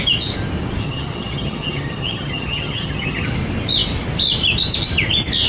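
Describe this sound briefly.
Dawn birdsong.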